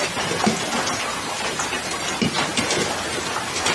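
A scattered handful of light clicks and taps as small carburetor parts knock against a metal can of cleaning dip while they are fished out.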